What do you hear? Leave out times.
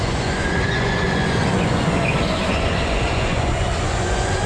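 Go-kart motor whining from an onboard view.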